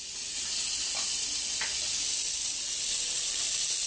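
Rice sizzling as it fries in fat in a pot, a steady hiss, at the stage where it is toasted before the water goes in. Two faint light ticks come about one and two seconds in.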